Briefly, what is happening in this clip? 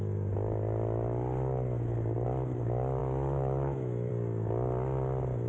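X-Pro Storm's engine running under way.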